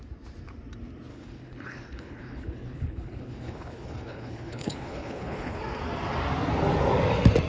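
A low rumbling noise that swells over a few seconds, then falls away, with a sharp knock near the end.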